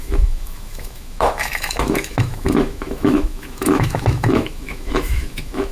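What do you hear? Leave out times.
A person biting and chewing a chunk of dry edible clay.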